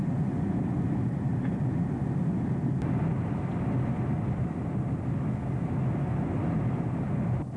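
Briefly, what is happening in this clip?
Steady airliner cabin noise: the constant low rumble of jet engines and airflow heard from inside the passenger cabin.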